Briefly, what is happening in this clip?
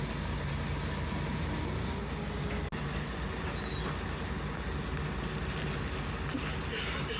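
Scania L113CRL city bus heard from inside the cabin: its engine and drivetrain run under way with a steady drone and whine.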